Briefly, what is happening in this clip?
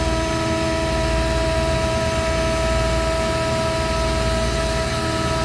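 DeWalt 618 router on a CNC gantry spinning at a steady speed as it cuts MDF: a constant whine with a few steady overtones over an even hiss of air. The sound is fairly quiet and unchanging, with no start, stop or load change.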